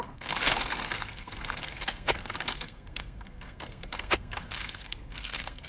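Plastic-wrapped gummy candy packets being tipped out of a large plastic bag onto a table: a dense rush of crinkling about half a second in, then scattered crinkles and a few light ticks as the packets are spread out by hand.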